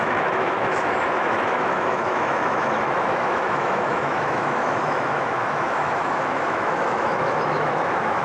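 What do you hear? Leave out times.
Jet engine noise from a Boeing 777-300ER's twin GE90 turbofans as the airliner passes overhead on approach to land with its gear down: a steady, even rushing rumble.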